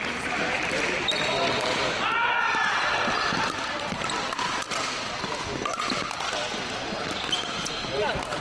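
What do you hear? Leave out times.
Pickleball play in a large gym: the hard plastic ball popping off paddles and bouncing on the hardwood floor, from this court and the courts around it, over steady players' chatter from around the hall.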